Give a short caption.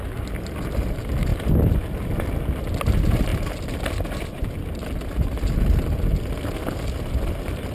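Mountain bike rattling over a rocky downhill trail at speed, with wind rumbling on the microphone and a few sharp knocks as the wheels strike rocks.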